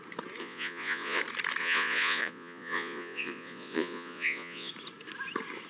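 Tennis rally on an outdoor hard court: sharp racket hits on the ball and players' footsteps. The sound changes abruptly about two seconds in, and one of the loudest hits comes about three and a half seconds in.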